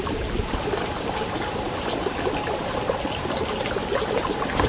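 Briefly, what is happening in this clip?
Water trickling and bubbling steadily, with many small pops and drips.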